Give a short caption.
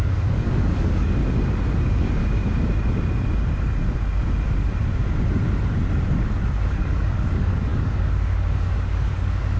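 Motorcycle riding at a steady cruise: an even, low engine drone mixed with wind noise on the bike-mounted microphone, with no revving or gear-change surges.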